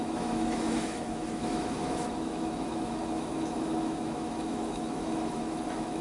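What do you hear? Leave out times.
Steady hum of a running household appliance with a hiss over it, holding a few fixed tones.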